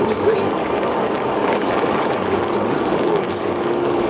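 Steady road and tyre noise of a car cruising at highway speed, heard from inside the cabin, with faint indistinct voices underneath.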